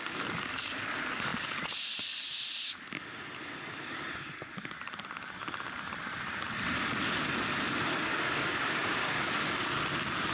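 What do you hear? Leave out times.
Wind rushing over a camera microphone worn by a skydiver under an open parachute canopy, a steady noisy rush.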